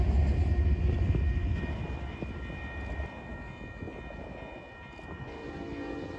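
A diesel freight locomotive rumbling past and fading away, then the air horn of an approaching Union Pacific freight led by SD70ACe 8932 sounding from a distance a little over five seconds in, a steady chord of several notes.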